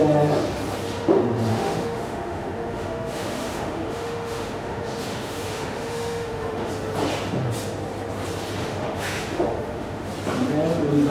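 A few soft scuffs and taps of dancers' shoes on a wooden floor, with low voices at the start and again near the end.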